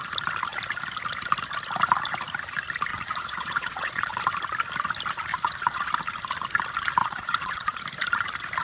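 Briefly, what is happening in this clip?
Shallow stream trickling steadily over rocks and stones.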